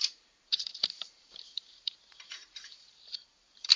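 Plastic LEGO pieces handled by fingers: light irregular clicks and short rustling scrapes, with sharper clicks about a second in and again near the end.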